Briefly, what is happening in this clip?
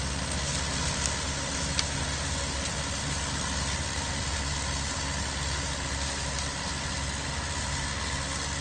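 John Deere W70 combine harvester running while harvesting standing corn: a steady, loud low engine drone with the noise of the machinery over it. It grows slowly fainter as the combine moves away.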